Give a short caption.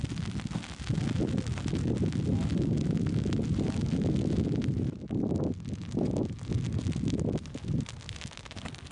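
Dry grass and brush burning with a dense crackle while a fire hose sprays water onto the flames, hissing and pattering on the vegetation.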